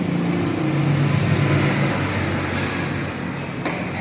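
An engine running steadily, its pitch drifting slightly up and down, with a faint click about three and a half seconds in.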